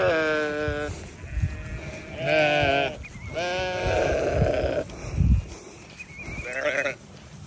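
Sheep bleating, four wavering calls one after another, the last about seven seconds in.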